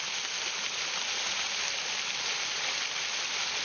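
Fountain water pouring in streams off a bronze sculpted head and splashing down, a steady, even rush of falling water.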